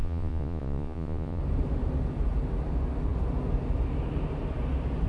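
Steady engine and tyre rumble of a small truck cruising on a highway, heard from inside the cab.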